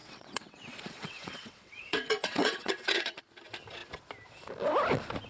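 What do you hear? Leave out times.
A nylon backpack being packed and closed by hand: fabric rustling and handling knocks.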